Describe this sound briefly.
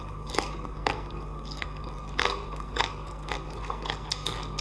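Close-up crunching and chewing of deep-fried crispy pork knuckle with its crackling skin, in many irregular crisp bites with mouth sounds between them.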